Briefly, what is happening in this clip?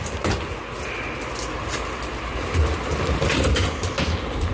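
Cardboard box being opened by hand: flaps pulled and bent open and packed parts taken out, with a few sharp knocks and crackles.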